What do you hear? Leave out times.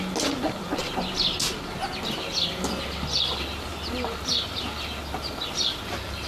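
Birds chirping.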